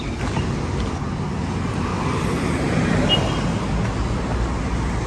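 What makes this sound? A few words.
road traffic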